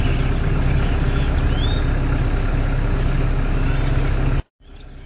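Steady low rumble of a vehicle on the move, which cuts off abruptly about four and a half seconds in and gives way to a much quieter low hum.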